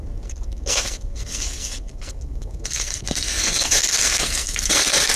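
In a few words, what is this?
dry leaves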